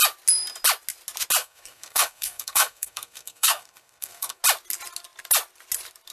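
A quick, irregular run of about twenty sharp metallic clicks and clanks as the half-inch bolts of a Dana 30 axle's differential cover are taken out with an air impact wrench.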